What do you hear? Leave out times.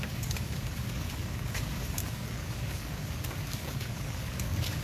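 Hail and rain falling steadily: an even hiss dotted with frequent sharp ticks of hailstones striking.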